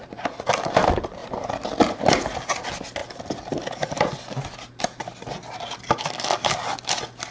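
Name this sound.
plastic wrap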